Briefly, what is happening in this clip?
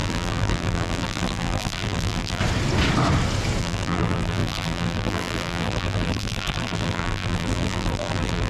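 Food-stall clatter over a steady low hum of background noise: scattered clicks and knocks from handling clear plastic fruit boxes and from knife work cutting guava.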